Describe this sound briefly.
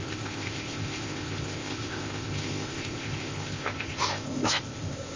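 Flowering garlic chives and smoked duck sizzling in a hot wok as a metal spatula stirs and tosses them.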